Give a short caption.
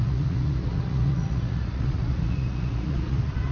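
Busy city street traffic: a steady low rumble of vehicle engines and tyres going by.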